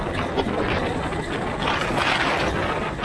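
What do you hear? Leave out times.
Wind rushing over the microphone of a moving motorcycle, with the bike's engine and road noise running underneath.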